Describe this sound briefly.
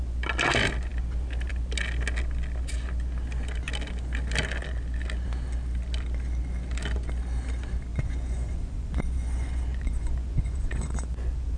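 Plates and dishes clinking and scraping as food is handled by hand.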